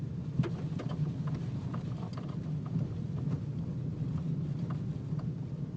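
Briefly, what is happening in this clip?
Vehicle driving on a dirt road, heard from inside the cab: a steady low engine and tyre hum with scattered small clicks and ticks.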